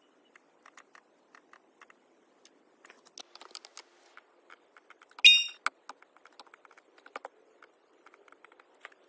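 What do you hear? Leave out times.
Light, irregular clicks of a laptop keyboard and mouse during computer work.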